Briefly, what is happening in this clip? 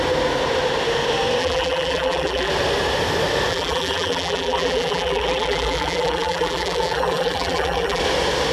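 Electric go-kart motor whining under hard driving, its pitch climbing as the kart accelerates and dropping sharply when it slows for corners, over a steady rush of tyre and running noise.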